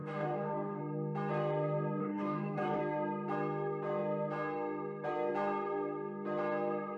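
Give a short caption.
Full peal of church bells played from sampled bells in a bell-ringing simulator, several bells swinging together.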